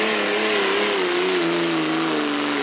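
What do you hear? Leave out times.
A turbocharged work stock diesel pickup pulling a sled under full load.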